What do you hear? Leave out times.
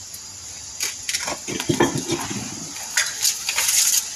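Scattered light clicks, taps and scrapes of hand tools worked against a stone window sill.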